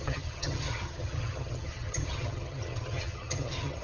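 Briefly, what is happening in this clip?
Nylon spatula stirring long beans and minced chicken through a simmering sauce in a wok, with scattered clicks and scrapes against the pan over a steady sizzle. A steady low hum runs underneath.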